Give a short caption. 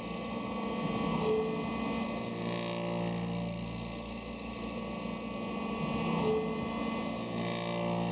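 Bridgeport Interact 520 CNC milling machine running, its spindle and end mill cutting a white plastic block. It runs as a steady hum.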